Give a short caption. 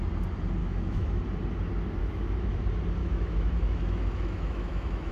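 Steady low rumble of a heavy diesel truck engine idling.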